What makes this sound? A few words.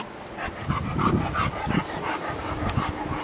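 dog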